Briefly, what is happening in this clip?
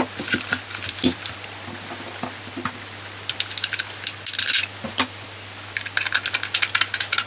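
Precision screwdriver driving Torx T8 screws into the plastic cyclone assembly of a Dyson V10. Spells of rapid fine clicking come as the screwdriver is turned, broken by a few sharper single clicks, over a faint steady hum.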